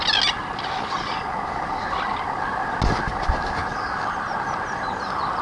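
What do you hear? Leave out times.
Banded mongooses making high twittering chirps over a steady background hiss.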